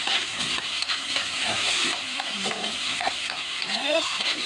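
Garlic, ginger and onion sizzling in hot oil in a metal wok while a metal spoon stirs them, scraping and clicking against the pan over and over.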